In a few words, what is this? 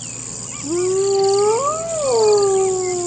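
hyena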